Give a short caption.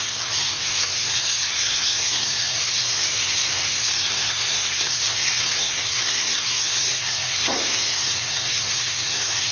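Two thin steaks, oiled but laid in a dry, smoking-hot frying pan, searing with a loud, steady sizzle as the meat seals against the pan, with a few faint pops.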